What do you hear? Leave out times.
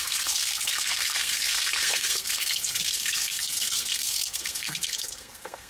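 Water rushing and splashing through PVC drain pipework at a ball check valve, in two long loud spells with shorter gushes between and quieter trickling around them.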